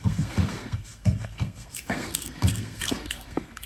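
A person sipping red wine from a glass and working it around the mouth: a series of short, quiet wet mouth sounds and swallows.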